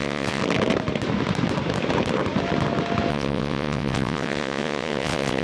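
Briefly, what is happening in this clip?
Large aerial fireworks display.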